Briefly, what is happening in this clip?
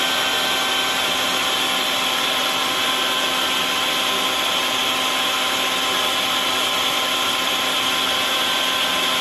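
A vacuum runs steadily, a constant whine over a rushing hiss, with its hose nozzle pressed into the entrance hole of a hornet nest to suck out the hornets.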